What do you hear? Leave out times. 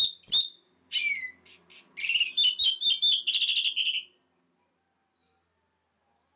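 Orange-headed thrush singing.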